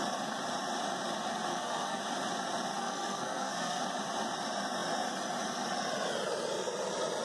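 Handheld gas torch burning with a steady flame noise while heating a copper refrigerant line to solder a pinhole leak. Its tone shifts slightly about five and a half seconds in.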